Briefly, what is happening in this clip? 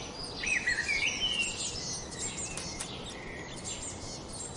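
Small songbirds chirping and calling: many quick, high twittering notes.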